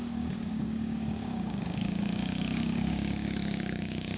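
Engines of two racing go-karts running at speed as they pass close by, growing louder about halfway through and dropping off right at the end as they move away.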